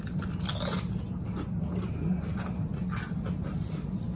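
Mouth crunching and chewing Doritos tortilla chips: irregular crisp crunches, the loudest about a second in, over a faint steady low hum.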